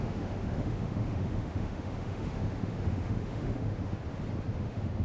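Wind buffeting the microphone: a steady rushing noise.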